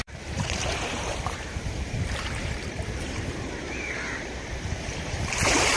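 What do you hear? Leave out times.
Small sea waves washing on the shore with wind buffeting the microphone, a steady wash of noise that swells now and then and cuts off abruptly a few times.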